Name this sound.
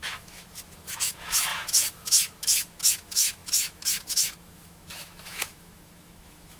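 sanding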